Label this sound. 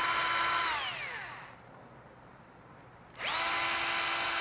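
drill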